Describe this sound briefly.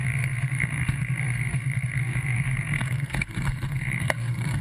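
Steady, unbroken low rumble of travel noise, with a couple of brief dips in loudness.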